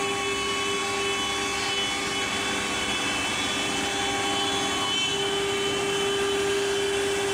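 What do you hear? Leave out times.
AccTek AKM-1325 CNC router's spindle whining steadily as its bit routes a pattern into MDF, with the hiss of the cut under the whine.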